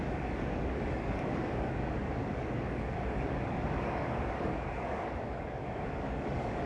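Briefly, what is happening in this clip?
A train running through a tunnel, heard from inside the carriage.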